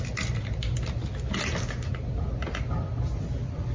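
Irregular light clicks and taps of hard plastic being handled: fishing lures set into the compartments of a clear plastic tackle box. The loudest click comes about one and a half seconds in.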